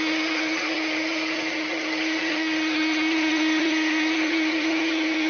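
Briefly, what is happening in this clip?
Hoover Turbopower U2198 upright vacuum cleaner running steadily: a constant motor tone over the rush of air.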